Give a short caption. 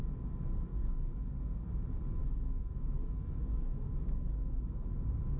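Car being driven: a steady low rumble of road and engine noise, with a faint thin steady tone running above it.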